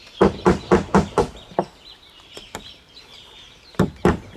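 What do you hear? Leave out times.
Runs of sharp hammer blows, four to six quick strikes at a time, fixing corrugated roofing sheets.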